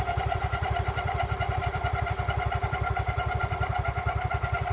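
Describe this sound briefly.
Yamaha Mio Fino 125 scooter's single-cylinder engine running on its stand, with a steady high whine from the CVT over the engine's rapid low pulsing. The whine is one of the strange CVT noises the owner complains of, which his mechanic later traced to the front CVT pulley.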